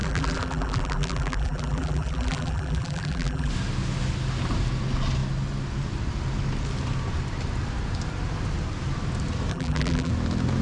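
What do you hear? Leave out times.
Steady city street ambience: a continuous noisy rush over a low rumble, with no single event standing out.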